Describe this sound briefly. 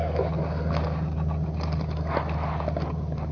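Steady low hum of a boat engine running, with a few light knocks and rustles of fishing gear being handled.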